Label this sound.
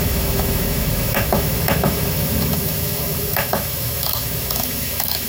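rotary encoder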